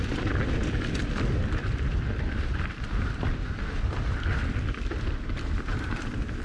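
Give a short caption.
Mountain bike riding fast down a wet, muddy dirt trail: heavy wind noise on the camera's microphone, with tyre noise on the dirt and scattered clicks and rattles from the bike.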